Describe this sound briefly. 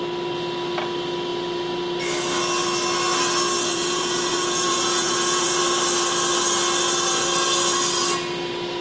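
Table saw running with a steady hum, cutting through old abemaki (Chinese cork oak) school-desk tops in two long passes.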